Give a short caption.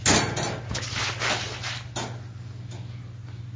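Puppy barking a few short times.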